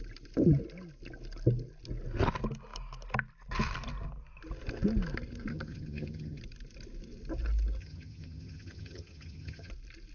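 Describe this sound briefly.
Muffled underwater sound from a camera held below the surface: water sloshing and gurgling, with irregular knocks and bumps.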